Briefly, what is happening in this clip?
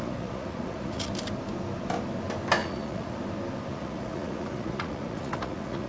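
Steady hum of a kitchen fan, with scattered sharp clinks of metal utensils, tongs and a metal ramekin, against stainless-steel trays and counters.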